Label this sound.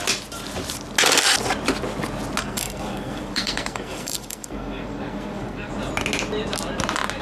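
skate wheel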